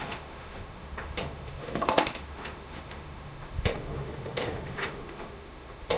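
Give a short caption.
Scattered light clicks and knocks, about ten at irregular spacing, from an engine hoist being worked to lift the bow of a steel hull.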